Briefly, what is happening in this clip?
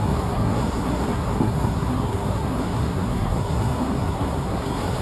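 Steady low rumble of road traffic and wind on the microphone of a handlebar-mounted action camera.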